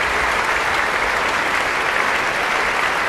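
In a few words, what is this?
applause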